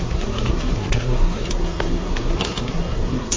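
Typing on a computer keyboard: a run of irregular, quick keystroke clicks.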